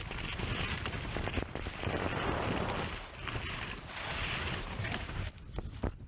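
Skis scraping and chattering over soft spring snow, with wind on the microphone. About five seconds in they run off the snow onto dry grass and dirt, and the sound thins to scattered clicks and scuffs.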